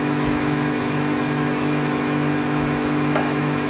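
Steady low electrical hum with a faint pulsing note beneath it, and a single light tap about three and a half seconds in.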